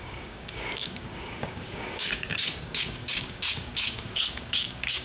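Hand ratchet clicking as an 8 mm socket backs the float valve seat out of a carburetor body: a couple of single clicks, then from about two seconds in a steady run of sharp clicks about three a second.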